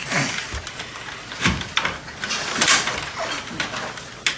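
Plastic toy parts clicking and knocking together as pieces of a toy ark are handled and fitted, a few scattered clicks with one sharp click about three seconds in.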